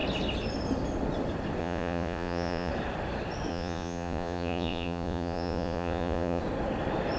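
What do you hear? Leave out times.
Small birds chirping at dawn.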